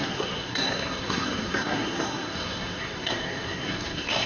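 Wine being poured from several bottles into a row of glass tumblers: a steady liquid trickle, with a few sharp glass clinks.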